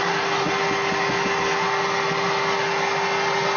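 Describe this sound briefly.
Vacuum cleaner running steadily, a constant whine over the rush of air, with its crevice nozzle worked over a dusty pleated cartridge filter to suck the dirt out of the pleats.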